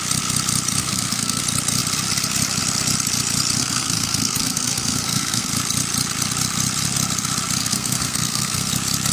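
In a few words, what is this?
model engine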